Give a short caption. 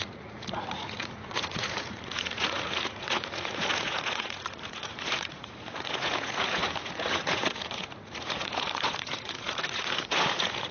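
Plastic snack wrappers crinkling and rustling as packets of chips and cookies are handled and sorted in a cardboard box, in a continuous run of short crackles.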